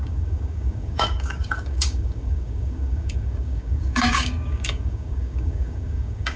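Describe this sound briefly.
A ladle clinking against a pot and ceramic bowl as pot-au-feu is ladled out: about six short clinks.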